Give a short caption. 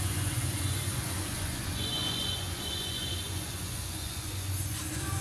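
Tattoo machine running with a steady low buzz while black work is being tattooed into the skin.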